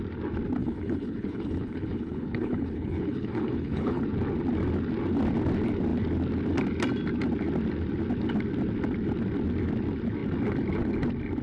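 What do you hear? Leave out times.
Wind rushing over the microphone of a bike-mounted action camera while riding a mountain bike, with the tyres rolling over snow and scattered clicks and rattles from the bike.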